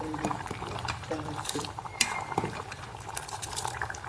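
Chickpea curry bubbling at the boil in an aluminium pot, with many small pops and one sharper click about two seconds in.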